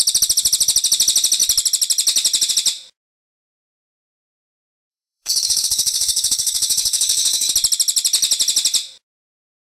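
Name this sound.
treepie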